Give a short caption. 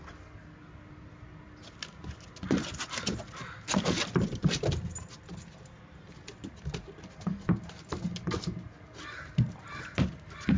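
A dog moving about on a concrete and wooden porch after a tennis ball: irregular sharp clicks and knocks of claws, collar tags and the ball, coming in clusters.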